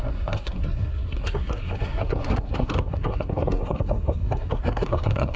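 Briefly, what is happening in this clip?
Quad bike riding over a stony dirt road: a steady low rumble of engine and wind on the microphone, with many quick clicks and rattles from stones under the tyres.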